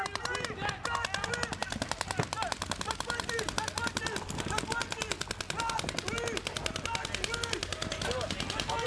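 Paintball markers firing in rapid, continuous streams of shots, many per second, with voices calling out over them.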